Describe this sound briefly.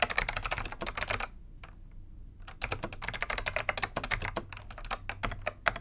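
Continuous touch-typing on a Dell AT101 keyboard with Alps SKCM Black switches, click-modded by removing the retaining tabs from the tactile leaves, giving a dense run of sharp keystroke clicks.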